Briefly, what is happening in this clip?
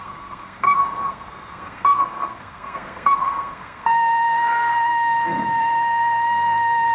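ASDIC sonar pings.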